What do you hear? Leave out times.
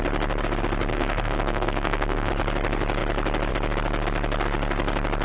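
Trail motorcycle engine running under way, heard from a camera mounted on the bike itself, steady and very loud, close to overloading the microphone.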